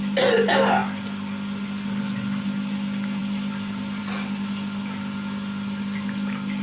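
A short double cough about half a second in, over a steady low hum.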